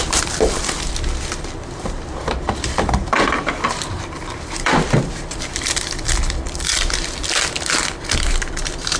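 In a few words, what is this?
card pack wrapper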